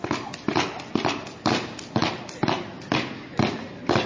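A child skipping with a jump rope on concrete: the rope slaps the ground and the shoes land in a quick, somewhat irregular run of sharp clicks, several a second, over about seven jumps.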